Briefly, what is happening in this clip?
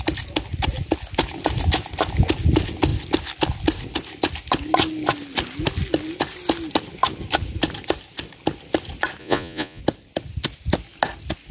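Pestle pounding chillies and garlic in a mortar.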